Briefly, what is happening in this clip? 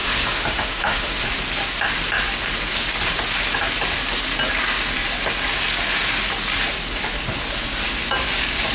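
Soy sauce egg fried rice sizzling in a metal frying pan as a wooden spatula stirs and scrapes it, with scattered sharp knocks of the spatula against the pan.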